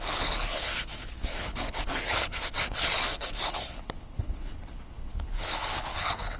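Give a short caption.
A metal tool scraping and rubbing across paper in scratchy strokes.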